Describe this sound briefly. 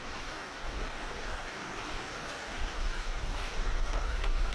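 Wind blowing across the microphone: a steady rushing noise with a heavy low rumble.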